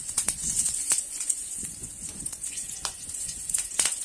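Hot oil sizzling in a pan, with mustard seeds crackling and popping in many sharp clicks as fresh curry leaves are dropped in and splutter.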